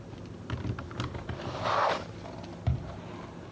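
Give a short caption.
Desk handling sounds.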